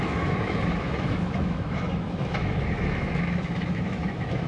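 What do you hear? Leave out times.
Long-reach demolition excavator running with a steady engine drone while its hydraulic jaws work at the concrete floors, with scattered sharp cracks and knocks of breaking concrete and debris.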